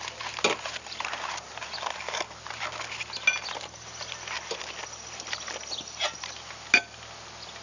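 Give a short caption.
Metal tongs and serving utensils clinking and tapping against sheet pans and plates: scattered, irregular clicks while grilled pineapple slices and foil-wrapped fruit are moved and plated.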